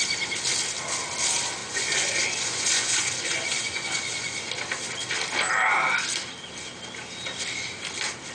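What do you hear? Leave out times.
Two cats play-fighting on a carpet: a run of scuffling, scratching and rustling as paws, claws and bodies rub against the carpet and a blanket, coming in uneven bursts.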